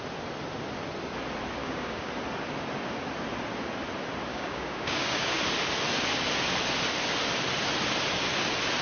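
Steady rushing roar of the Fukuroda waterfall. It turns suddenly louder and brighter about halfway through.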